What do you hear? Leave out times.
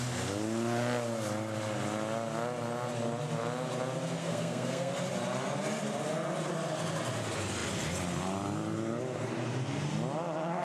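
Turbocharged Toyota AE86 twin-cam engine revving hard and rising and falling over and over as the car drifts.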